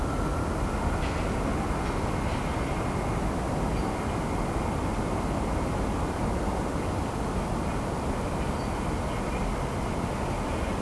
Berlin: Vermessungspunkt Maybachufer / Bürknerstraße - Klangvermessung Kreuzkölln ::: 06.09.2010 ::: 00:43
Berlin, Germany, 6 September 2010